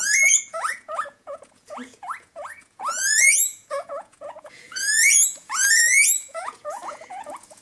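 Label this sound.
guinea pig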